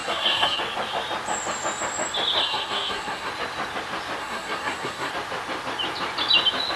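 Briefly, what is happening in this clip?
Steam locomotive approaching with a fast, even chuffing of its exhaust beats, growing louder as it nears.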